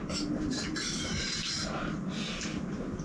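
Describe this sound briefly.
Metal spoons clinking and scraping irregularly against metal plates as two people eat rice and curry.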